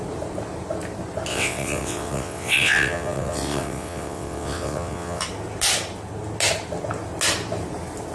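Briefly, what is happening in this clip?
Raw eggs being cracked open with a knife and broken into curry in a clay pot: a string of about ten sharp taps and cracks, spaced irregularly.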